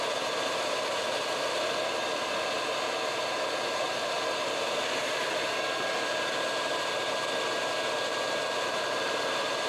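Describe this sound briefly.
Hot-air gun of an SMD rework station blowing a steady airy hiss over a circuit board while a tiny surface-mount capacitor is heated to loosen its solder.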